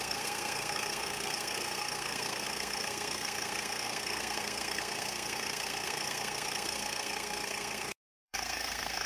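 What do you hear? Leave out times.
Mitsubishi 4M40 2.8-litre four-cylinder turbo-diesel idling steadily with an even low pulse.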